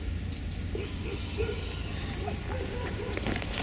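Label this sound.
puppy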